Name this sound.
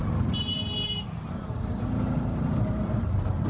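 auto-rickshaw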